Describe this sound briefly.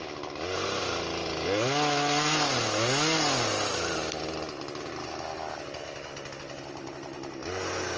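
Two-stroke chainsaw running and revved hard several times, its pitch climbing and dropping with each squeeze of the throttle.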